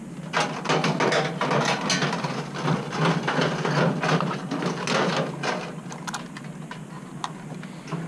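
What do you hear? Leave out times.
Hands working inside an open fluorescent light fixture: irregular clicks, rattles and rustling from the wires, connectors and sheet-metal housing, in clusters with short pauses between.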